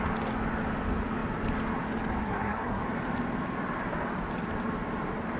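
Steady low drone of a 1000-foot Great Lakes freighter's machinery as the ship passes close by, with a low rumble underneath.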